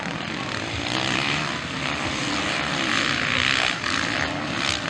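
Several motocross bikes racing, their engines revving, swelling louder about a second in and again past three seconds.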